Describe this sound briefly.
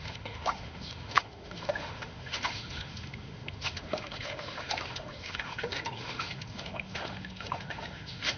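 Hands swishing and squeezing wakame seaweed in a basin of water: small splashes and drips.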